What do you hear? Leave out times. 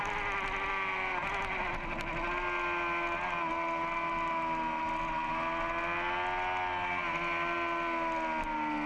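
Racing motorcycle engine running hard on track, its pitch rising and falling as the rider accelerates, shifts and slows for corners.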